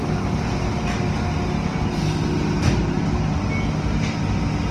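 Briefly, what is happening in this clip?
Automatic car wash machinery heard from inside the car: a steady drone of motors and pumps, with water spraying and wash brushes working over the car, and a few brief hisses.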